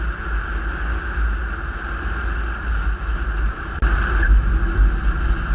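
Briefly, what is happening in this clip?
Airflow rushing over a glider's wing-mounted camera at speed, a steady wind noise with a low rumble.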